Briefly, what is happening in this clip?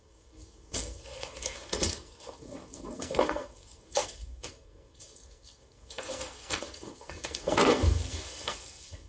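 Scattered knocks, bumps and rustles of someone moving about a small room.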